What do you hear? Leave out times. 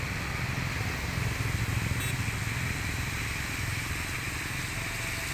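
Steady rumble and hiss of busy road traffic mixed with the jet engines of an Air India Airbus A320 on final approach.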